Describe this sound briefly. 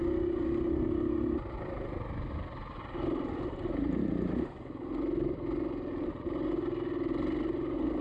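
Single-cylinder four-stroke dirt bike engine running under load, its revs rising and falling with the throttle.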